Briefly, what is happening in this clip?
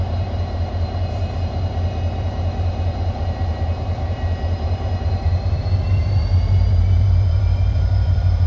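KiwiRail DFB-class diesel-electric locomotive idling with a steady, low, pulsing engine drone.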